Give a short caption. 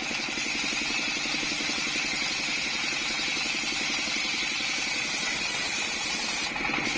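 Single-cylinder diesel engine running steadily and driving a large circular saw blade.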